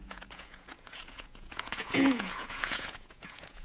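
Paper banknotes rustling and a plastic binder pocket crinkling as a stack of cash is pulled out and handled, in a quick irregular patter of rustles.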